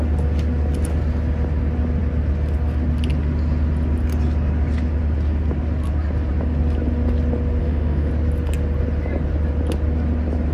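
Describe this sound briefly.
A steady low machine hum throughout.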